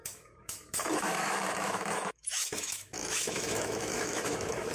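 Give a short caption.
Beyblade Burst spinning tops whirring and scraping across a plastic stadium floor.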